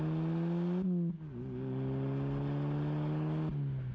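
Exhaust note of a VW MK5 GTI's turbocharged 2.0-litre four-cylinder through an ECS Tuning 3-inch cat-back exhaust, recorded at the tailpipes while driving. The note climbs under acceleration, drops sharply about a second in as the car upshifts, climbs again, then falls back and holds steady near the end.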